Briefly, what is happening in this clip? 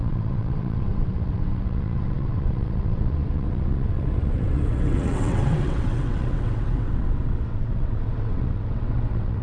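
Hino 500 truck's diesel engine running steadily under way, heard from inside the cab as a low drone with road and tyre noise.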